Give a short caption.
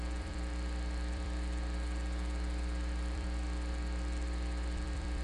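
Steady electrical mains hum with a stack of overtones, unchanging throughout.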